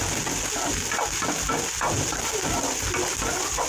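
Onions, green chillies and ginger-garlic paste sizzling in hot oil in a metal kadhai as they are stirred, with irregular clicks and scrapes of the utensil against the pan over a steady hiss.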